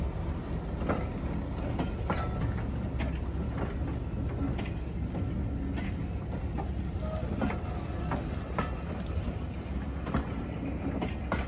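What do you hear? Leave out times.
Diesel-hauled heritage train running, with a steady low drone and irregular clicks of wheels over the track.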